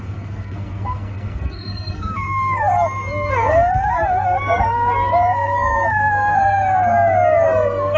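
Several wolf pups howling together in a chorus of many overlapping, wavering howls that starts about two seconds in and grows louder. A steady low hum runs underneath.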